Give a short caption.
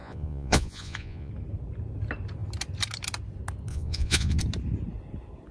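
Suppressed bolt-action rifle shots.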